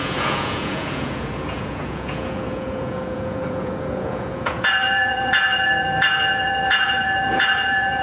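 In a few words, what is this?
train bell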